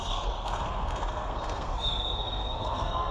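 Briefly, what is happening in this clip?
Floorball play: plastic sticks and ball clacking in many sharp knocks, and shoes squeaking briefly on a sports-hall floor.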